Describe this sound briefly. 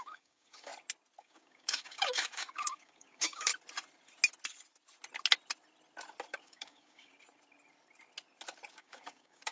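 Kitchen knife cutting a cucumber on a plastic cutting board: irregular clicks and knocks of the blade striking the board, mixed with scraping and handling of steel bowls.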